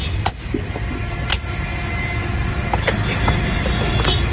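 Butcher's cleaver chopping goat meat on a wooden stump block: a few sharp chops about a second apart, over a steady low rumble.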